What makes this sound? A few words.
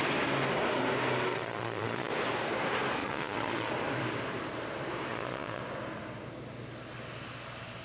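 airplane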